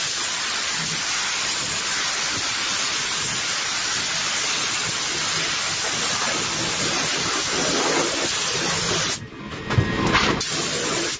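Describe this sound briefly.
Air spray gun spraying epoxy primer onto a bare steel car hood.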